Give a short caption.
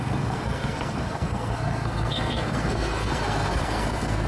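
Diesel engines of a dump truck and small crawler bulldozers running.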